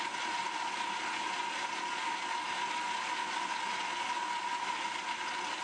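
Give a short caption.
Kunaver 700 metal lathe, belt-driven by a small electric motor, running steadily while it turns a metal workpiece.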